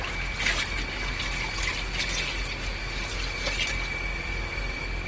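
A wiping cloth being rinsed in water: trickling and dripping, with a few brief splashes about a half, one and a half and three and a half seconds in.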